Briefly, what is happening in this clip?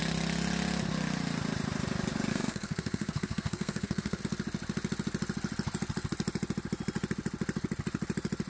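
DuroMax 212cc single-cylinder engine running at a higher speed.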